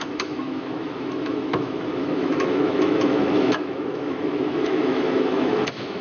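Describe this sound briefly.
A steady droning hum, with scattered sharp clicks and taps of tools and plastic cover parts being handled on a treadmill.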